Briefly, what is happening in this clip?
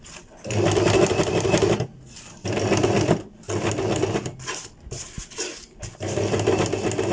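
Electric household sewing machine stitching through fabric.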